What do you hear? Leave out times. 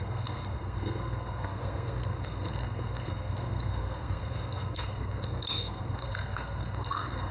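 Clumps of cornstarch being bitten and chewed, squeaky and lightly crunchy.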